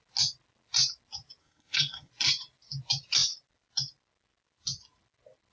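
Computer keyboard keystrokes: about a dozen irregular clicks as code is typed, sparser near the end.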